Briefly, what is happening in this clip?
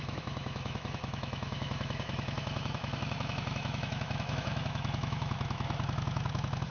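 Harley-Davidson Sportster 1200's fuel-injected 1200cc V-twin idling with a steady pulsing beat.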